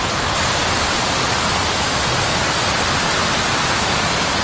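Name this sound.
wind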